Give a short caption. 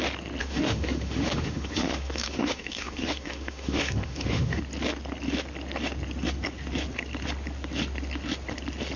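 Close-miked chewing and crunching of a mouthful of curry-soaked rice eaten by hand, with wet mouth clicks, over a steady low hum.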